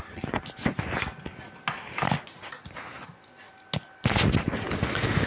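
Handling noises at a tabletop: a series of light, separate knocks and clicks, then from near the end a steadier rustling as a sheet of paper is slid across the table.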